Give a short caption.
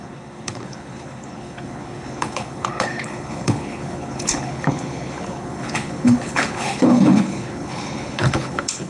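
Raw chicken breasts tipped from a plastic container into a slow cooker's crock and moved about by hand.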